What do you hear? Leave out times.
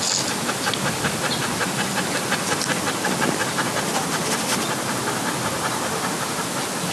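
German Shepherd panting faintly in a quick, even rhythm.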